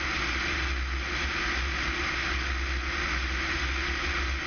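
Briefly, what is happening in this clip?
Small propeller aircraft in cruise flight: steady drone of the engine and propeller mixed with wind rush, holding constant with no change in power.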